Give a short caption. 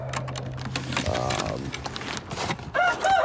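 Rustling and light clicks.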